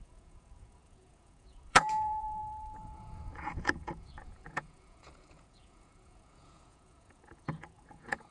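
A single shot from a Daystate Red Wolf PCP air rifle firing a .22 slug: a sharp crack with a ringing metallic tone that fades over about a second. It is followed by two runs of sharp metallic clicks.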